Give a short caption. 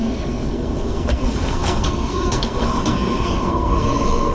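Waratah A set electric train running, heard from inside the carriage: a steady low rumble from the wheels on the track with several sharp clicks over rail joints.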